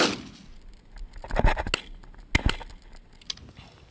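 A shotgun shot, a loud sudden blast that dies away over a fraction of a second, followed about a second and a half later by a few sharp metallic clicks and clinks, the last two about a second apart.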